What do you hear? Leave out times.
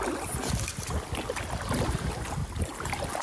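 Wind gusting on the microphone, with water lapping against a belly boat (float tube).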